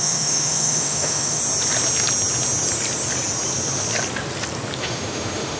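Steady high-pitched insect chirring that stops about four seconds in, leaving a faint outdoor hiss, with a few soft clicks around the middle.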